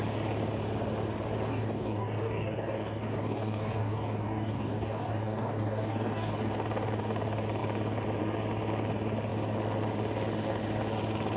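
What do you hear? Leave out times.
Helicopter hovering, its rotor and engine making a steady drone with a strong low hum.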